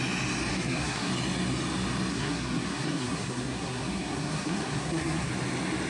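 C-130 Hercules' four turboprop engines running on the ground ahead of take-off, making a steady, loud, deep propeller drone.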